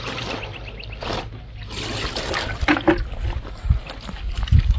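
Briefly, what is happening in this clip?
Water trickling and splashing back into a metal washbasin in several bursts as a wet garment is wrung out by hand.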